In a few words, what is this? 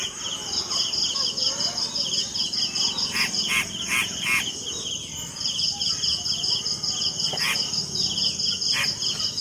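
insects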